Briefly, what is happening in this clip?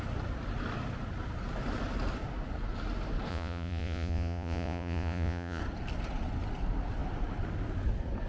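City street ambience.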